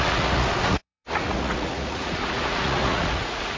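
Small waves washing onto a sandy beach, with wind noise on the microphone giving a steady low rumble. About a second in, the sound cuts out to silence for a quarter of a second, then comes back.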